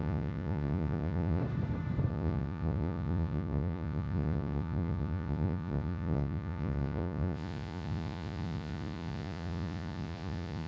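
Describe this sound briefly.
Fast ferry underway: the fastcraft's engines running as a loud steady drone with a high whine.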